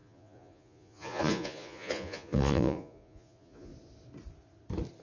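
Short handling knocks and scrapes of objects being moved on a countertop: a sliding scrape, a louder thud about two and a half seconds in, and a last short knock near the end.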